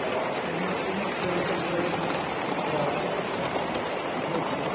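Steady background hubbub of a large echoing hall, with indistinct voices mixed into a constant wash of noise.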